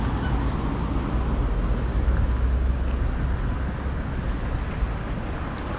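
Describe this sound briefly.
Road traffic passing on a city street.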